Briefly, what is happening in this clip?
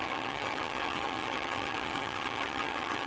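Chinese diesel air heater running flat out during its warm-up after ignition: the blower fan, at around 4,500 rpm, and the burner make a steady, even whirring noise with a faint constant whine.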